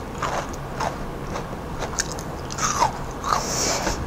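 Mouth chewing a kohakutou, an agar jelly candy with a crystallized sugar crust: a handful of faint, crisp crunches as the sugary shell breaks between the teeth.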